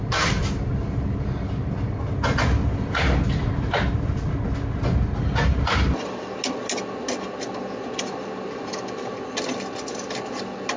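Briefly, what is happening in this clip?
Knife cutting potatoes on a wooden cutting board: irregular sharp knocks and clicks as the blade goes through and meets the board.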